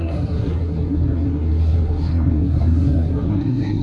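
Steady low hum of an idling engine, with faint voices in the background.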